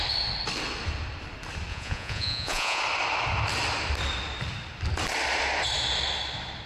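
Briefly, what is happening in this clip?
Squash rally.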